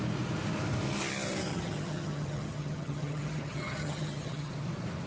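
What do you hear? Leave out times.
Truck engine running and road noise heard inside the cab while driving through city traffic, with a steady hum. Several passing vehicles rush by, and a horn toots briefly in the traffic.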